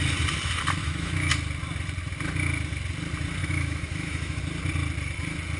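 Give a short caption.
All-terrain vehicle's single-cylinder engine running steadily while riding over loose creek-bed rocks.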